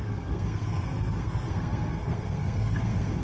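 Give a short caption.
Lifted Jeep Cherokee XJ's engine running at low speed as the truck crawls over sand moguls, a low rumble that grows louder as it comes close.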